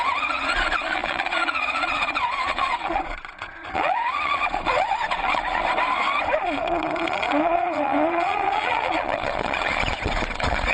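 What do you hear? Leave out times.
Electric motor and gearbox of an Axial SCX-10 RC rock crawler on a 3S battery whining, the pitch wandering up and down with the throttle, picked up close by the camera on the truck.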